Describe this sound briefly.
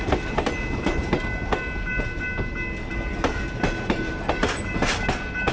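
Steam-hauled passenger train rolling past over a grade crossing: a steady rumble with many sharp wheel clicks as the cars pass.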